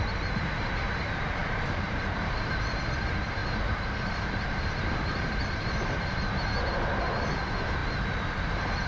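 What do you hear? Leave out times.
Hankyu 7000 series electric train running between stations, heard from inside the front car: a steady rumble of wheels on rail with a faint constant high whine.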